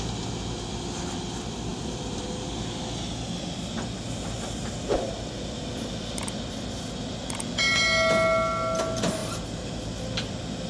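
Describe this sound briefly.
Heavy diesel engines of concrete mixer trucks and excavators running steadily at a construction site.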